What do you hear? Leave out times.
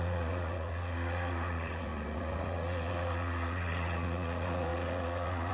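ATV (four-wheeler) engine running hard.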